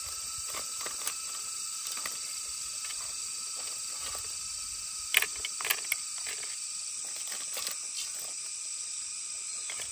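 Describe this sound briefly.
A steady high-pitched chorus of forest insects. Over it come scattered sharp clicks and cracks as cooked crabs are handled and broken apart.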